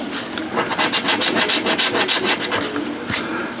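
Scratching the latex coating off a paper lottery scratch-off ticket in rapid, even strokes for about three seconds, followed by a single short click.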